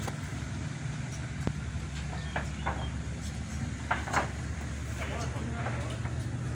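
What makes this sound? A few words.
motor vehicle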